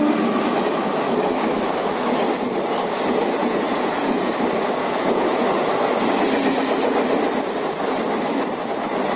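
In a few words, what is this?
train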